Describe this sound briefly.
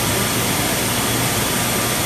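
Steady background noise of a large factory hall: an even hiss with a few faint steady hum tones and no distinct events.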